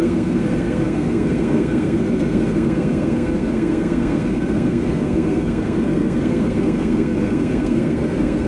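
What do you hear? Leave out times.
Steady cabin drone of a Boeing 737-800 taxiing, its CFM56 jet engines at idle, with thin steady whining tones over a broad low hum.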